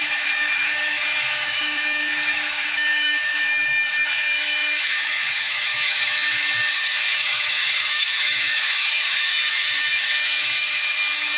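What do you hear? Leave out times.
CNC wood lathe cutting a square wood blank: the spindle runs with a steady whine over the noise of the cutter in the wood.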